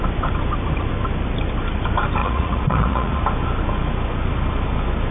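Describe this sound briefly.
Underwater ambience picked up by a submerged camera.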